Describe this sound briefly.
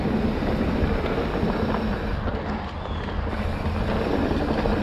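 Mountain bike rolling fast down a dirt and gravel singletrack: knobby tyres crunching over the loose surface and the bike rattling over bumps.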